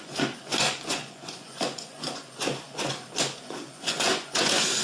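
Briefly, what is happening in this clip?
Desktop printer at work.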